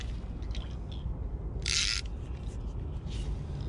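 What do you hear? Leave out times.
A baitcasting rod and reel being handled and lifted out of a metal spike rod holder: scattered mechanical clicks and ratcheting.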